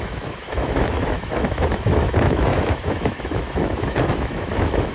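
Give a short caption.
Wind rushing and buffeting the microphone at an open window of a moving train, over the steady rumble of the train running on the track. The loudness swells and dips like gusts.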